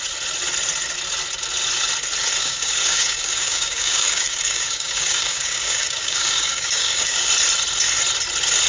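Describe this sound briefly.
Manual chain hoist being worked hand over hand: the chain runs through the block with a steady, rhythmic clatter and ratcheting clicks as it hauls a hydrangea stump out under load.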